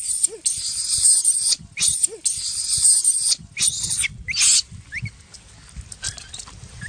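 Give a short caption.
Baby macaque screaming in distress as a larger monkey holds it down.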